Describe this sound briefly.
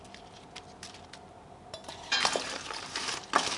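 Wooden spatula tossing fried chicken wings in a stainless steel mixing bowl.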